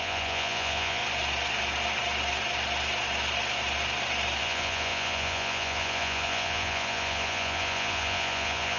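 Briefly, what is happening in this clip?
Film projector running steadily.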